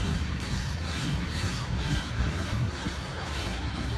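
Covered hoppers and tank cars of a slow-moving CSX mixed freight train rolling past, a steady low rumble of steel wheels on the rails.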